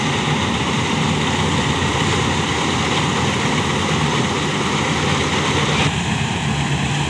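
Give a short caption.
Malkit combine harvester running while cutting rice: a steady engine and machinery noise.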